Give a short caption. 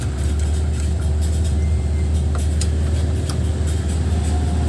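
Steady low rumble, like a motor running nearby.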